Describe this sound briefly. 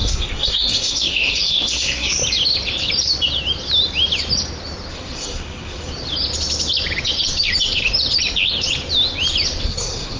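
Songbird singing.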